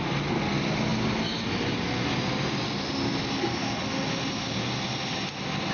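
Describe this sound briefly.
Heavy off-highway logging truck's diesel engine running steadily as the overloaded truck crawls along a gravel logging road, a low, even hum.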